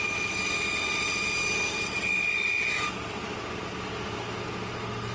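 Vertical bandsaw running with a steady low hum, and a high whine as birch plywood is backed straight out of the cut along the blade. The whine cuts off suddenly about two and a half seconds in as the board comes clear of the blade, leaving the saw running.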